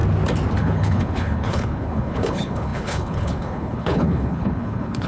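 Handling of a gas pump's fuel nozzle: a few sharp clicks, then one loud clunk about four seconds in as the nozzle is lifted.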